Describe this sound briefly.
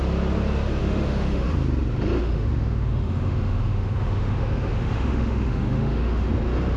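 ATV engine running under throttle, its pitch rising and falling as the rider speeds up and eases off.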